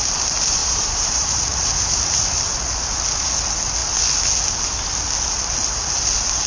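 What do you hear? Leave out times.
Steady woodland background: a low, even rumble of distant motorway traffic under a constant high-pitched hiss, with no sudden sounds.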